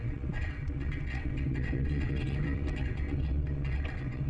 Sabrina Footbridge, Worcester, UK - Sabrina Bridge
The Sabrina Footbridge is cantilevered and when warm expands and scratches the eastern end against the concrete as people walk making the structure shake slightly. This was captured with a very inexpensive contact microphone clamped to the handrail at the point where the sound is produced. MixPre 3.
23 June 2019, ~13:00